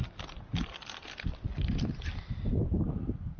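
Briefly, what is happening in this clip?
Clicks, crackles and rustling of hands and metal pliers working a lure out of a caught fish's mouth.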